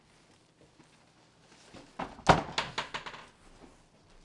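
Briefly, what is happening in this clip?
Film gear being carried in and set down.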